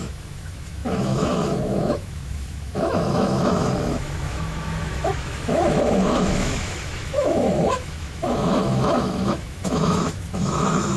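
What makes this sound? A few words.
cat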